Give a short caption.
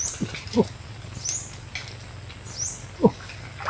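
Wild animal calls.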